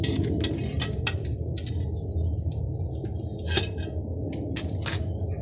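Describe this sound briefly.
Steady low rushing of a propane-fired Devil Forge furnace burner.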